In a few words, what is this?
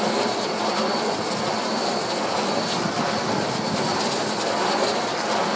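engine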